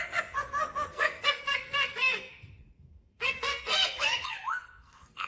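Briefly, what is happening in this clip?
Indian ringneck parakeet chattering in rapid runs of short, rising-and-falling notes, in three bursts with brief pauses between them.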